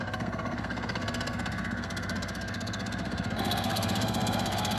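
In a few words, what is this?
tractor engine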